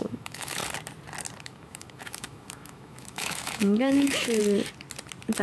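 Clear plastic packaging bags crinkling and crackling as they are handled, with a sharp click about half a second in.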